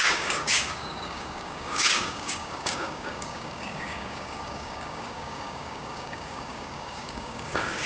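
Trigger spray bottle of waterless car-wash spray, three short hissing spritzes in the first two seconds, then faint rubbing of a microfiber towel on the car's paint.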